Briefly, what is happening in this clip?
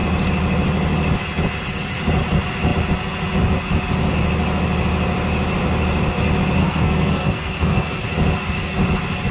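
Fishing boat's engine running steadily: a loud, low, even drone.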